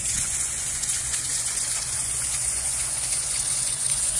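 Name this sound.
water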